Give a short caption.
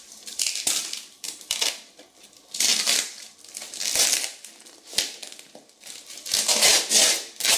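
Plastic parcel wrapping and a black plastic bag being torn and crumpled by hand.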